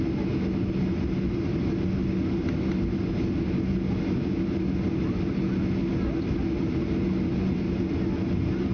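Boeing 737-800's CFM56-7B engines at taxi power, heard inside the cabin while the airliner taxis: a steady drone with two constant low hums over a rumble.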